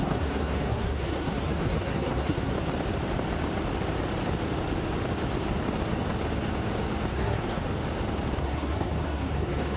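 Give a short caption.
Boeing Stearman biplane's radial engine and propeller running steadily in flight, mixed with a constant rush of wind through the open cockpit.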